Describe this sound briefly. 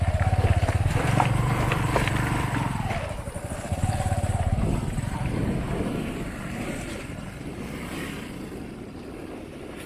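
A small motorcycle's engine working up a steep, rough dirt track.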